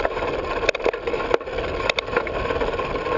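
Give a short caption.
Steady rush of wind over an action camera's microphone mixed with the rumble and rattle of a Diamondback hardtail 29er mountain bike riding fast down a rough dirt trail, with frequent small knocks from bumps.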